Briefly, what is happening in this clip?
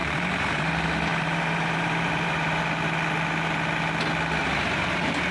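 Sonalika DI 745 tractor's diesel engine running steadily and hard under load, hauling a heavily loaded trolley uphill so that its front wheels lift. A few short sharp clanks here and there.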